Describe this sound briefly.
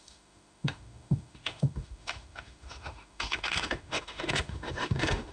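Plastic interior trim panel and wiring being handled: scattered light clicks and scratches as a USB port's wires and plug are fed through the panel's opening.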